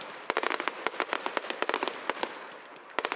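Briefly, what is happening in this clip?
Fireworks display: aerial shells bursting in rapid strings of sharp cracks and pops, coming in several volleys with short lulls between them.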